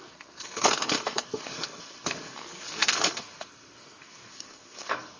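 Irregular bursts of rustling and scuffing as trash and clothing are handled right beside the phone's microphone while rummaging in a dumpster, about four separate bursts.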